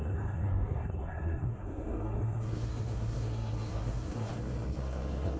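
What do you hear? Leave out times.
Motor scooter engine running at low road speed.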